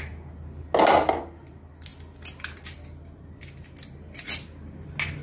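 An eggshell being cracked open by hand over a mixing bowl: one sharp knock about a second in, then a scatter of small crisp cracks and clicks as the shell is broken apart.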